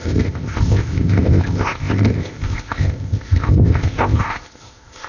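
Nguni cattle close by making soft, low-pitched lowing sounds a few times.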